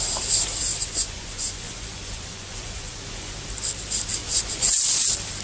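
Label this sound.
rustling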